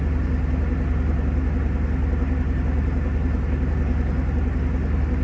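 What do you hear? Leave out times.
Panasonic top-loading washing machine spinning its tub at speed: a steady motor hum with a low rumble that holds even throughout.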